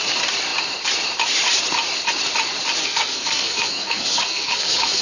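Animal chorus: a steady high trill with a short chirp that repeats about three times a second.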